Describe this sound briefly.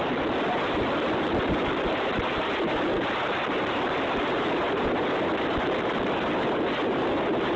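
Motorcycle riding along at a steady pace, its engine and road noise buried under heavy wind buffeting on the microphone, with no change in speed.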